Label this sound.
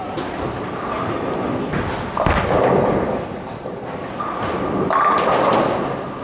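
bowling ball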